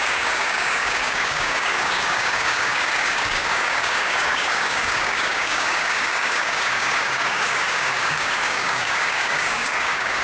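Concert hall audience applauding steadily after an orchestral piece ends.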